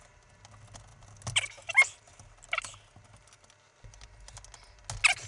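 A plastic multi-pin connector being wriggled off a circuit board with pliers: scattered small plastic clicks and several short squeaks as it rubs free.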